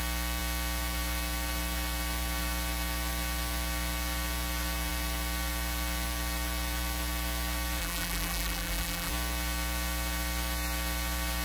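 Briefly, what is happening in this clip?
Steady electrical mains hum with a buzzy edge and a hiss over it.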